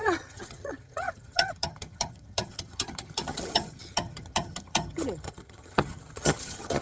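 A run of short sharp clicks and knocks, several a second, from a jack being worked under a pickup truck to lift a flat tyre, with footsteps crunching on gravel near the end.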